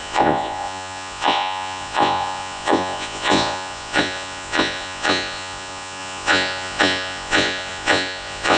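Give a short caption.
Hammer driving nails into wooden deck planks.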